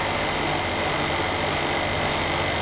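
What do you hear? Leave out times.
Heat pump air conditioner running shortly after start-up, its compressor and fan giving a steady hum with a thin high whine.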